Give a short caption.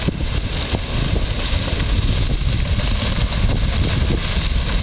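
Fire boat's outboard engines running at speed as the boat passes close by, over heavy wind buffeting on the microphone.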